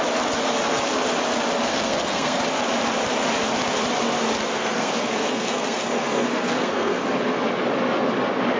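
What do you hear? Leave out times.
A field of NASCAR Sprint Cup stock cars at racing speed, their pushrod V8 engines merging into one loud, steady sound with shifting engine notes as the pack goes by.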